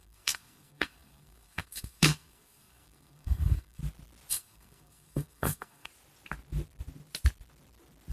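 Pen writing on paper: scattered short scratches and taps of the pen tip as figures are written, with a soft low bump about three seconds in.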